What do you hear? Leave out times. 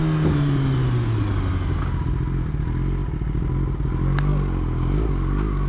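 Kawasaki ZX-10R's inline-four engine running low.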